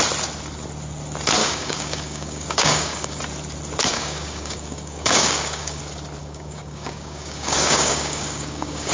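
Fiskars XA23 brush hook chopping into a woody rose bramble: five sharp strikes, about one every second and a quarter, then a softer rustle of stems and brush near the end.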